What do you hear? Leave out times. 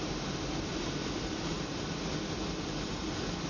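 Steady cabin roar of a Boeing 757 in flight, with the jet engine and the rushing airflow heard from a seat beside the wing.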